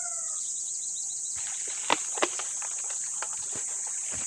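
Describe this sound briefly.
Steady high-pitched insect drone from crickets or cicadas.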